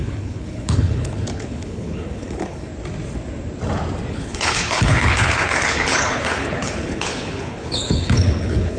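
A basketball bouncing on a gym court, with several hard thumps. Crowd voices swell about halfway through, and a few short high squeaks come near the end.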